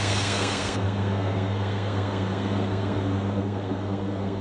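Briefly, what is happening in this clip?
MC-130J's four turboprop engines and propellers running as the aircraft taxis: a steady drone with a strong low hum and a clear pitch.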